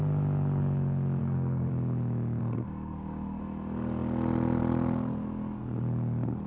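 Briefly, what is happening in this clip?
2018 KTM 790 Duke's parallel-twin engine on its stock exhaust, heard while riding.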